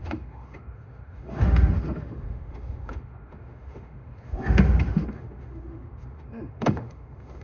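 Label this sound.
recoil starter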